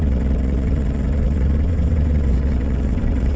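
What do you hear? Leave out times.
Fishing boat's engine idling, a steady low drone with an even pulse.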